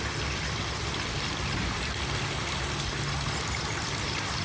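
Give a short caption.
A swimming pool's statue spout pouring water into the pool, a steady splashing and trickling with a low rumble underneath.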